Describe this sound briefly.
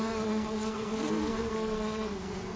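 A swarm of honeybees buzzing as they fly around and forage, several wing-buzz tones overlapping and wavering in pitch.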